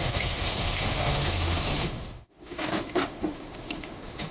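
Water being poured from a vessel into a steel pan of sautéed onion-tomato masala, splashing steadily. It cuts off about two seconds in, leaving only a few faint ticks.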